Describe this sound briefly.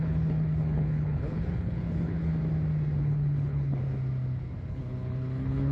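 Motorcycle engine running under way on a ride.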